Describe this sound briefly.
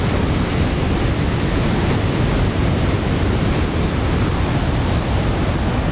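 Kadiyanlena waterfall and its rain-swollen river rushing in a loud, steady roar of falling and churning water. The river is in spate after rain, with more water than usual.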